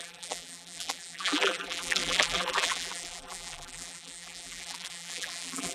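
Water splashing and sloshing in a shallow trout stream, with a cluster of louder splashes about one and a half to two and a half seconds in and a few sharp ticks, over a steady trickle.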